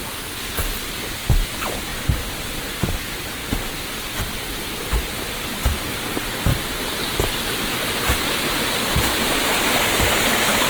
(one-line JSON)
{"title": "pohorje waterfall from above - walk along waterfall", "date": "2011-11-21 13:10:00", "description": "walk upwards (binaural) around the waterfall", "latitude": "46.50", "longitude": "15.56", "altitude": "1039", "timezone": "Europe/Ljubljana"}